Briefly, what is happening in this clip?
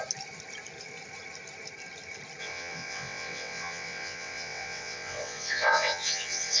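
Tap water running steadily into a sink and over a stainless-steel tumbler as it is scrubbed with a scouring sponge, with a few brief louder knocks or splashes as the tumbler is handled.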